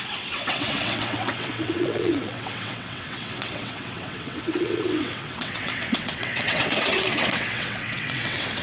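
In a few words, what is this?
pigeon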